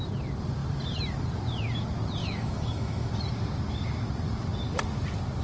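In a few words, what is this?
golf club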